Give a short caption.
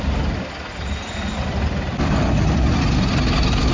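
Buses running and moving in street traffic with a continuous low engine rumble.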